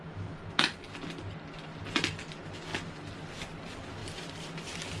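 Clear plastic bag crinkling and heavily applied packing tape being pulled off as a packaged Funko Pop figure is unwrapped, with a few sharp crackles, the loudest about a second in.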